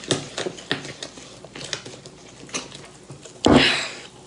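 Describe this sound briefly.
Cake batter stirred by hand in a ceramic bowl, with scattered light clicks of the utensil against the bowl and sips and swallows from a soda can.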